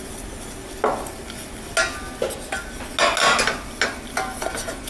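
Wooden spoon stirring melted butter and flour in a stainless steel saucepan, working them into a roux paste, with light scattered knocks of the spoon against the pan and a brief cluster of sharper clatters about three seconds in.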